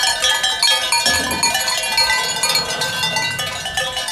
Geraci Siculo PA, Italia [hatoriyumi] - Gregge di capre, voci di pastorello e campanacci
Gregge di capre, voci di pastorello e campanacci
Italy, 21 May